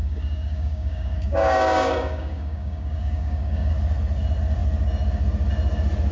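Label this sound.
freight train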